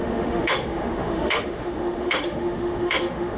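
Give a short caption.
Narrow-gauge diesel locomotive idling close by with a steady hum.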